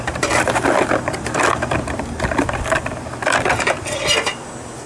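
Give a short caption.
Aluminium-foil windscreen being handled and stood up around a small alcohol stove.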